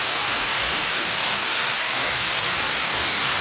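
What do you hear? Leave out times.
Distant waterfall rushing as a steady, even hiss.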